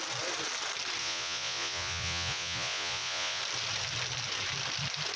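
Torrential rain pouring down on a street, a loud steady hiss. A vehicle's engine passes close by in the middle.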